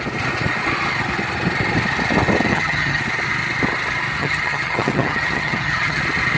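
Motorcycle engine running steadily while riding over a dirt road, with a few short thumps about two, three and a half and four and a half seconds in.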